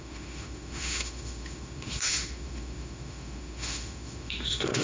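Yu-Gi-Oh trading cards being slid and flipped through by hand, with faint rustles and one sharp card snap about two seconds in. Near the end a man gives a short, steady hum.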